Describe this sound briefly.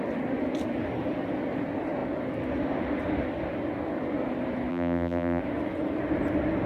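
Wind buffeting the microphone over a steady, low, droning rumble.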